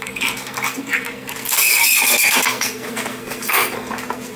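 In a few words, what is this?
cordless drill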